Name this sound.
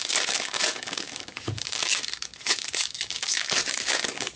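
card pack wrapper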